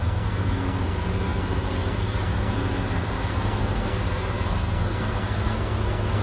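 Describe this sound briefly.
Diesel engines running steadily as a log loader works its grapple over a loaded logging truck, the engine note rising and falling with the hydraulic load.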